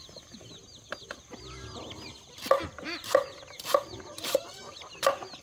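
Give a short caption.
Chickens clucking, with a few louder calls.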